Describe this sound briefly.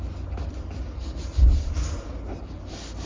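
Pencil sketching on paper: the lead scratches across the sheet in quick, irregular strokes, with a few soft knocks of the hand against the paper and desk.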